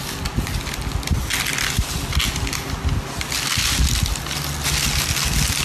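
Sugar rustling and crunching as it is poured from a plastic bag into a bowl and worked by hand, with crinkling of the bag, in irregular gritty bursts.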